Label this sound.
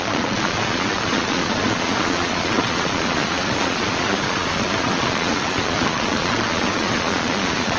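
stream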